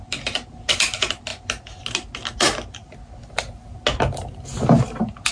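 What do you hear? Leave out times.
Irregular clicks and small plastic rattles of a camera lens and its caps being handled and twisted.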